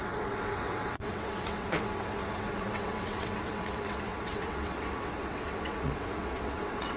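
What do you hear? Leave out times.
Water boiling in a stainless steel pot on an induction cooker, over a steady electrical buzz from the cooker. A few light clicks of a utensil against the pot.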